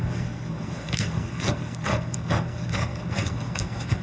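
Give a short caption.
Chef's knife cutting and scraping along the rib bones of a dry-aged bone-in ribeye roast: faint, irregular scrapes and light ticks of the blade.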